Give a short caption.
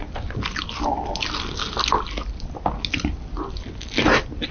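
Close-miked eating of soft tiramisu box cake: chewing and wet mouth sounds with many short sharp clicks, as a metal spoon taps and scrapes a clear plastic cake cup.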